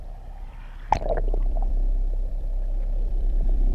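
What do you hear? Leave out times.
Muffled underwater sound from a submerged action camera: a steady deep rumble with sloshing and gurgling water, broken by several sharp knocks.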